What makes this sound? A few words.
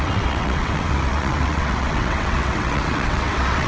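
road traffic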